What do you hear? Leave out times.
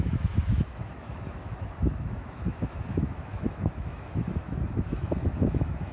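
Wind buffeting the microphone in irregular gusts, a low rushing that swells and drops.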